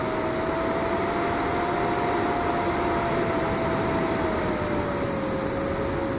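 The 50 mm electric ducted fan of a ZOHD Delta Strike RC jet in flight: a steady high whine over a hiss, its pitch rising slightly and then dropping about four and a half seconds in.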